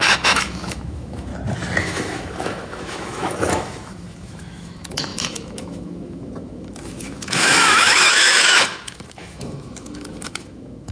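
Cordless drill-driver driving a wood screw through a steel door hinge into plywood: one run of about a second and a half near the end, its motor pitch wavering under load. Before it, quiet clicks and handling of screws and parts.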